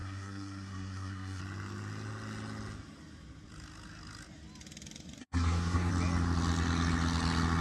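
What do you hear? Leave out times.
A tractor engine running steadily.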